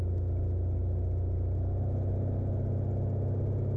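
Jabiru 250 light sport aircraft's six-cylinder engine and propeller running steadily at power as the takeoff roll begins, a loud, even drone with a strong low hum.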